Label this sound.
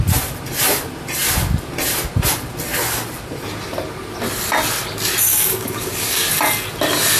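rice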